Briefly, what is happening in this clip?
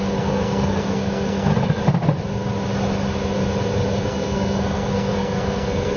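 Interior of an ÖBB class 4020 electric multiple unit running at speed: a steady hum over wheel-on-rail noise.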